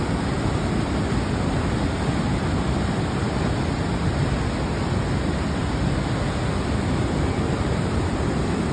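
Waterfall crashing into a plunge pool, heard close by: a dense, steady rush of white water, heaviest in the low end.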